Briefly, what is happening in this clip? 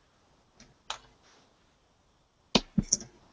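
Scattered sharp clicks from a computer mouse and keyboard being worked.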